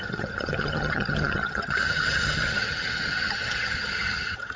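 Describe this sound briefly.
Scuba regulator breathing close to the microphone: a hiss on each inhale alternating with a burst of bubbling on each exhale, four slow breaths. A faint steady high tone runs underneath.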